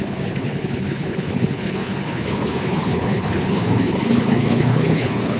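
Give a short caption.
Road traffic.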